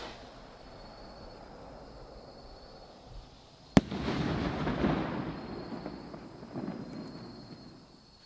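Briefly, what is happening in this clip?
Funke Bomben Raketen firework rockets heard from a distance.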